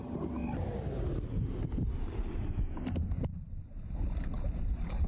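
Car tyre slowly rolling onto cardboard juice cartons and crushing them, with crackling, a couple of sharp snaps a little past halfway, and juice squirting out, over a heavy low rumble.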